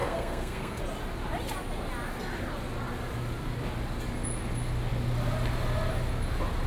Nanping Rd., Taoyuan Dist., Taoyuan City - Walking in the traditional market
Traffic sound, Walking in the traditional market